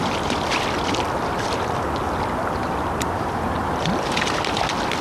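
Steady rush of river water around a wading man and the boat, with scattered small splashes and knocks.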